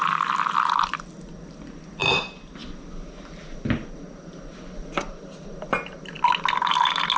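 Hot water poured from a glass carafe onto coffee grounds in a paper filter for about a second and a half. Then comes one sharp, ringing clink and a few light knocks. Near the end, brewed coffee starts to stream from the pour-over filter basket into a glass mug.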